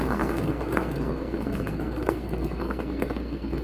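Light-up plastic ball rolling around the circular plastic track of a cat's cardboard scratcher toy: a continuous rolling rumble with small clicks that slowly fades as the ball slows.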